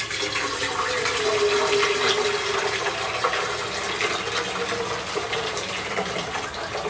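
Just-boiled water poured into a saucepan in one steady, continuous pour that stops near the end, scalding the pan clean before the pasta is cooked.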